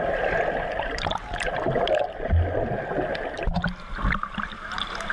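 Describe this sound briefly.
Pool water churning and gurgling heard from under the surface for most of the first two thirds, a steady muffled wash. Later the sound breaks up into choppy splashing and sloshing as the water surges at the surface.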